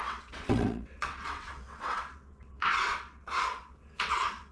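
Kitchen knife scraping across a cutting board in about six short strokes, gathering freshly diced onion, with one low thump about a second in.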